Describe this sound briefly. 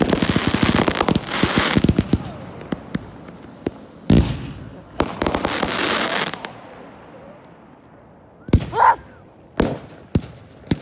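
Aerial fireworks shells bursting.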